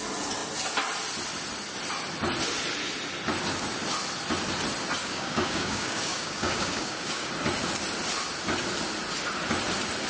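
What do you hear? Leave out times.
CNC fence-mesh welding machine running, a steady dense clatter and hiss from its repeated welding strokes.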